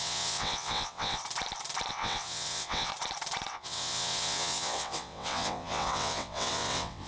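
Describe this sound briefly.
Dense, irregular sharp clicks and knocks over rustling noise, with no steady rhythm.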